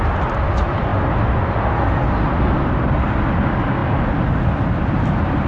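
Steady low rumbling background noise, with a faint click about a second in and another near the end.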